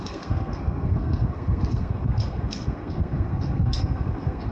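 Small plastic transforming toy car being twisted in the hands, its parts clicking irregularly over soft handling bumps, with the sharpest click about four seconds in.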